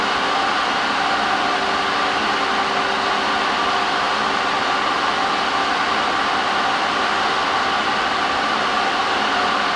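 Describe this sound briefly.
A machine's fan running steadily: an even hiss with several held whining tones.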